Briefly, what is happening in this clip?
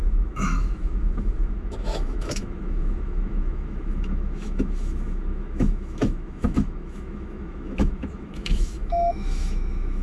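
Jeep crawling slowly over a boulder-strewn trail: a steady low engine and drivetrain rumble.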